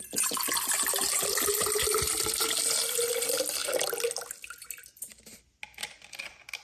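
Water poured from a bottle into an empty stainless steel Stanley 40 oz Quencher tumbler, splashing on the metal bottom with a tone that rises as the tumbler fills. The stream stops about four seconds in, and a few drips follow.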